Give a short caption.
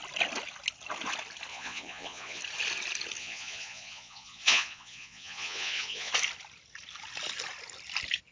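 Shallow muddy water splashing and trickling in irregular bursts as a woven bamboo basket and hands are worked through it, with water running back out of the basket when it is lifted.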